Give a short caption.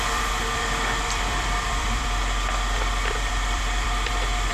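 A steady low machine hum with several constant tones, over scattered small clicks and knocks.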